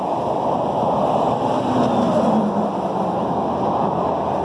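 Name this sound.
road traffic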